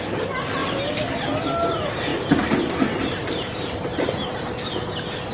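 Many small birds chirping rapidly and continuously, with a few longer gliding calls about one and a half seconds in and lower calls near the middle. A faint steady hum sits underneath.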